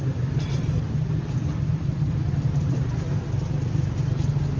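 Steady low rumble and hiss of outdoor background noise, with a few faint clicks.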